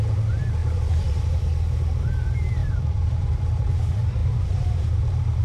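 Fishing boat's engine running steadily, a loud, even low hum.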